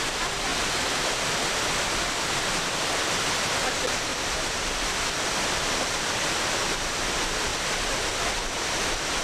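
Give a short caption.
Multi-tiered waterfall cascading over limestone ledges: a steady rush of falling water.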